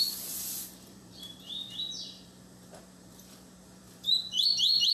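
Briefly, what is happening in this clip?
Double-collared seedeater (coleiro) singing.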